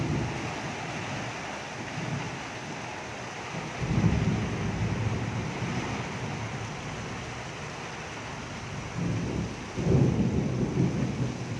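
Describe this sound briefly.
Heavy tropical downpour: a steady hiss of rain with rainwater running along a flooded pavement edge.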